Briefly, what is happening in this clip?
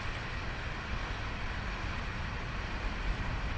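Steady rushing of fast, flood-swollen whitewater around a kayak.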